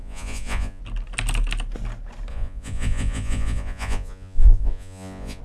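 Typing on a computer keyboard: a run of quick, irregular key clicks, with one heavy thump about four seconds in and a short hiss near the end.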